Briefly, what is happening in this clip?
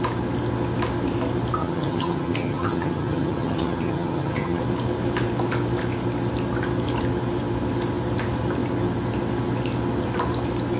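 Whole milk being stirred into a flour roux in a pan: a steady liquid swishing, with many light clicks of the utensil against the pan.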